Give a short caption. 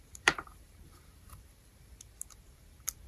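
LEGO plastic pieces clicking as they are handled and pressed together.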